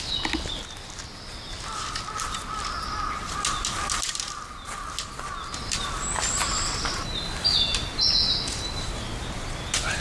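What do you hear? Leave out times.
An MSR Storm King tent being pitched: the tent fabric rustles and flaps, with scattered clicks and knocks from the tent poles, while small birds chirp now and then.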